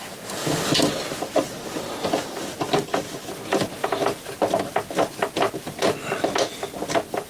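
Irregular small clicks and taps, a few a second and unevenly spaced, from hands working on a CD player's drive mechanism while fixing a part into position.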